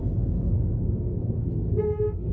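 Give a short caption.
Steady low rumble of road and engine noise inside a moving car's cabin.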